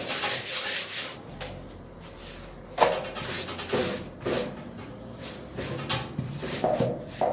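Dry, freshly baked yufka sheets being folded and smoothed by hand on a metal sac griddle: irregular papery rustling and rubbing strokes, with one sharper crackle about two and a half seconds in.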